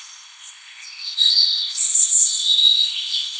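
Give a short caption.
Songbirds singing.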